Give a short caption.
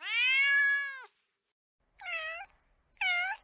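A cat meowing over and over: separate meows that rise and fall in pitch.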